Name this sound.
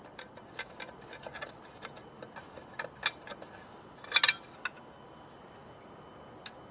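power drill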